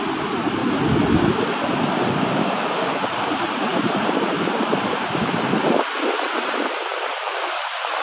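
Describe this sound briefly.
Steady rush of breaking surf and foaming seawater in the shallows.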